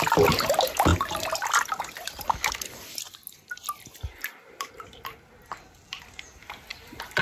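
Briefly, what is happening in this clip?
Water splashing and sloshing as toy cars are moved about in it.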